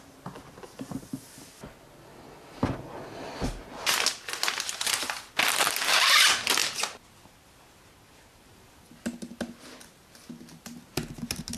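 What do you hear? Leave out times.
Close handling sounds of unboxing and setting up an iMac.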